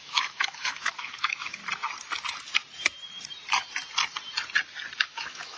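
Giant panda eating, with crisp irregular crunches, about two or three a second, as it bites and chews crunchy food and a bamboo shoot. The crunching starts suddenly about a third of half a second in.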